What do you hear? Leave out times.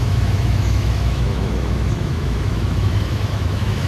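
Motor scooters running and passing close by in a narrow street, over a steady low rumble of traffic.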